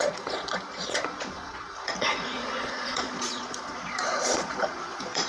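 Close-up eating sounds: chewing and biting mouthfuls of rice, with sharp clicks of a metal spoon, the loudest about five seconds in.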